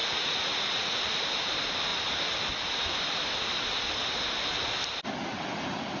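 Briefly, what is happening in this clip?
Mountain stream swollen with snowmelt, rushing loudly and steadily over boulders.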